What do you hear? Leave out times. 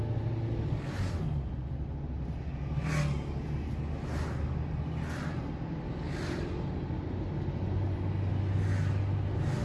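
Car driving, heard from inside the cabin: a steady low engine and road hum.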